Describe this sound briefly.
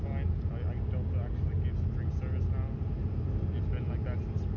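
Airliner cabin noise in flight: the loud, steady, deep drone of an Airbus A220's engines and airflow, with passengers' voices talking over it and a few light clicks.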